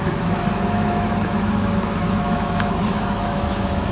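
Steady mechanical hum and hiss of room tone, with a thin steady higher whine running through it and a faint tick about three-quarters of the way through.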